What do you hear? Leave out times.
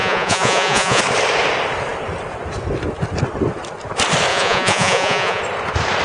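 Glock pistol shots in an IPSC stage, fired in quick strings with short pauses between them, over a steady rushing hiss.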